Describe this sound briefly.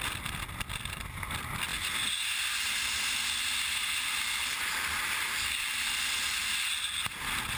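Freefall wind rushing hard over the helmet-camera microphone during a skydive, a steady loud buffeting roar.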